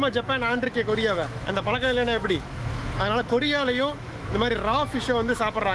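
A man talking continuously to the camera, with a steady low street hum beneath his voice.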